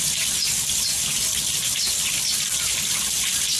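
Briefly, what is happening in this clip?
Steady sound of running water in the background.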